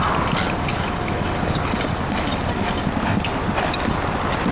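A ridden horse's hooves beating on soft arena dirt as it moves at speed, a quick, uneven run of dull thuds.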